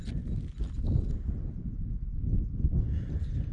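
Wind buffeting the microphone as a steady low rumble, with a few light clicks and rustles as tent pegs are handled against the nylon stuff sack.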